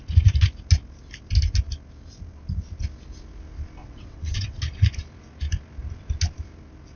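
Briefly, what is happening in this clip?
Computer keyboard typing in fast, irregular bursts of keystroke clicks, sped up.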